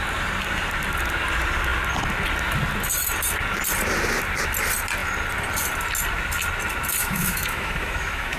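Bangles on a wrist clinking and jingling in a series of light, irregular clicks as the hand moves, most of them between about three and seven and a half seconds in, over a steady low background hum.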